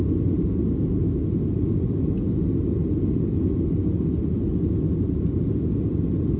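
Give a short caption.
Jet airliner cabin noise during the climb after takeoff: the engines and rushing air heard from a window seat as a steady, deep, even noise that does not change.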